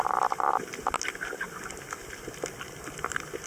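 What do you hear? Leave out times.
Underwater ambience picked up by a submerged camera: scattered sharp clicks and crackles.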